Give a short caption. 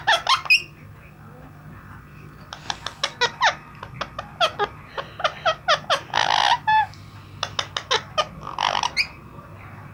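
Rose-ringed parakeets chattering in quick bursts of short, sharp chirps and squeaks.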